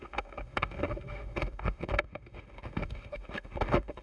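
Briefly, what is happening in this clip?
A mini bike's small engine running steadily with a rapid, uneven patter.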